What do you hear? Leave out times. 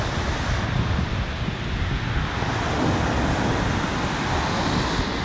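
Glacial meltwater torrent rushing out from under the ice as a steady wash of white water.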